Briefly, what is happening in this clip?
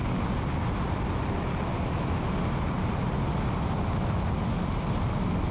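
Bell 429 twin-engine helicopter in flight: a steady rotor and engine drone with a faint high whine.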